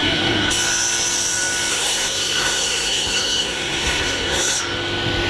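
Table saw running at speed and cutting an angle through a piece of timber fed on the miter gauge. The blade's steady running sound is joined about half a second in by the noisier sound of the blade cutting the wood, which lasts until near the end, and then the sound cuts off suddenly.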